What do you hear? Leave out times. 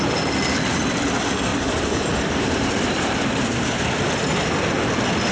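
Freight train of open wagons rolling past close by: a loud, steady rumble of steel wheels on the rails.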